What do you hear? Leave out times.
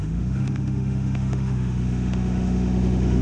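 Jeep Cherokee's engine running as it drives slowly across the field.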